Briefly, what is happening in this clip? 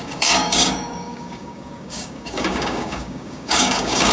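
A toaster oven's thin sheet-metal tray being slid and handled on its rack: a few separate metallic clatters and scrapes.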